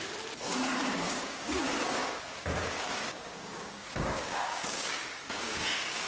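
Plastic wrapping crinkling and rustling as sofa sections are unwrapped, with two dull thuds of heavy furniture pieces set down on a hard floor, about two and a half and four seconds in.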